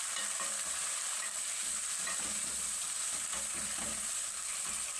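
Onions, tomatoes, green chillies and mint being stirred in hot oil in a pan: a steady sizzle, with the stirring utensil scraping or tapping against the pan now and then.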